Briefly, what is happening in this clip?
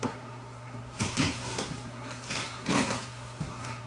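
Plastic parts and packaging being handled while an aeroponic clone machine is unpacked: irregular clicks, knocks and light clatter, with a steady low hum underneath.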